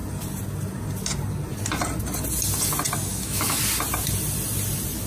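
Metal kitchen tongs clicking and tapping against a frying pan while turning grilled eggplant slices: a scatter of light, irregular clicks, some with a short ring.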